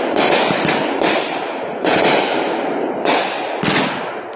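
Consumer-grade aerial fireworks going off: about six sharp bangs, roughly one a second, each trailing off, with smaller pops between them.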